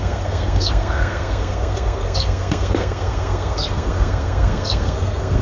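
A bird repeats a short, high, falling chirp about once a second over a low, steady outdoor rumble. About two and a half seconds in, a thrown rock lands on the stony bank with two sharp clacks. Near the end, water splashes as stones are pulled from the shallow canal.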